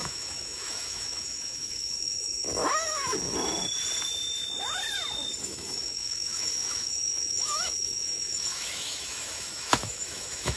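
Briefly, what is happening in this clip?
Tropical forest insects chirring steadily in a high, even drone.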